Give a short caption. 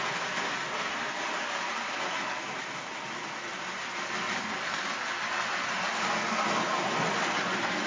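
Distler H0 battery-powered toy train running steadily round the track.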